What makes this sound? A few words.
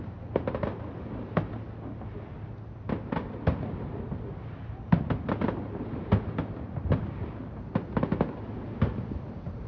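fireworks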